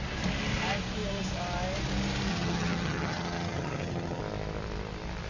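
Road traffic: vehicle engines running with a continuous low rumble, and a steady engine hum coming in about two seconds in.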